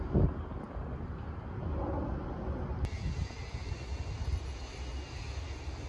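Outdoor ambience: a steady low rumble of distant engine noise, with a faint hiss above it.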